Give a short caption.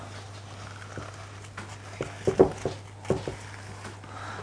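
Hands breaking and crumbling digestive biscuits and soft cake into a glass dish.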